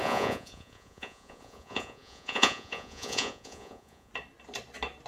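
Stainless-steel adjustable cake ring being loosened and opened around a cake: a short metallic scrape, then a string of separate sharp metal clicks.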